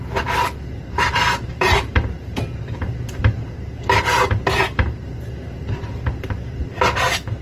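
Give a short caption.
Santoku-style kitchen knife slicing raw chicken on a cutting board: short groups of two to four quick strokes.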